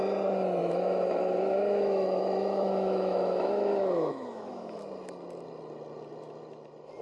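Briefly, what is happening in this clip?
Large radio-controlled monster truck running, a steady pitched engine-like drone that rises and falls with the throttle. It drops out briefly, comes back for a long run.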